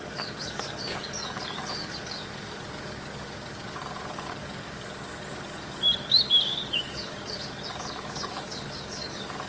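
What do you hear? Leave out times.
Male blue-and-white flycatcher singing.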